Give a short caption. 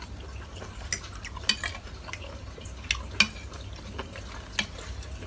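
Metal spoon and fork clinking and scraping against a plate: scattered irregular taps.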